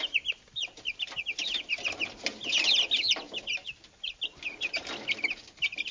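A brood of Rhode Island Red chicks peeping: a steady stream of short, high-pitched chirps, many a second and overlapping, with some soft rustling among them.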